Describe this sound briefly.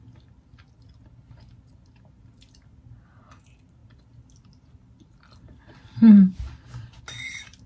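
A person chewing a mouthful of food, with faint small mouth clicks and a few light clinks of a fork against a plate.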